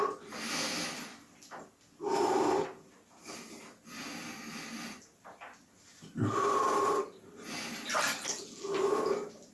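A man breathing heavily and forcefully through his mouth while immersed in an ice bath, the hard breathing of the body's response to the cold: about eight loud breaths, some blown out with a slight voice.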